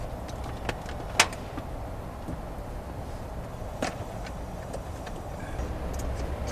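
Sharp plastic clicks and light rattles from a cable being fed behind a truck's lower dashboard panel, loudest about a second in and again about three and a half seconds in, over a steady low rumble.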